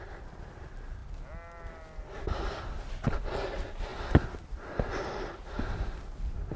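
A sheep bleats once, briefly, about one and a half seconds in. After that come a walker's footsteps on rocky, grassy hillside, with sharp scuffs and knocks, and a rhythm of breathing as he climbs.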